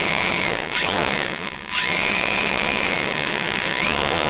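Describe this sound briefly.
Motor of a small radio-controlled model, heard close up from the camera it carries, running with a high whine. It starts abruptly, and its pitch rises and falls several times.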